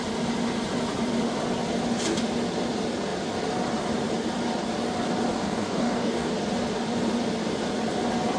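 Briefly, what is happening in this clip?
Blower fan of an olive deleafing and cleaning machine running steadily: rushing air over a constant low hum.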